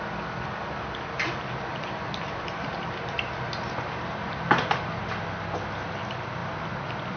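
A cat eating raw chicken: wet chewing and smacking with scattered small clicks. Louder clicks come about a second in and again about four and a half seconds in, over a steady background hiss.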